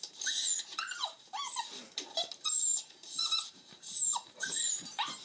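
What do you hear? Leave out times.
Recorded puppy whimpering and crying, played back.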